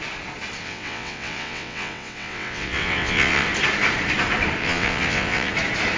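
Steady rumble of a motor ferry's engines under way, with water rushing along the hull and scattered light clicks. It gets clearly louder about two and a half seconds in.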